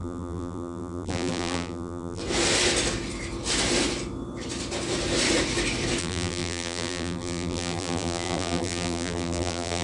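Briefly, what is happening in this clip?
Someone rummaging through a closet.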